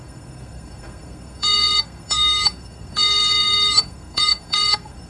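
Car-horn sound from the small trunk-mounted speaker of an Arduino-controlled 3D-printed 1:32 RC car: five honks at one steady pitch, two short, then one long, then two short, the fourth very brief.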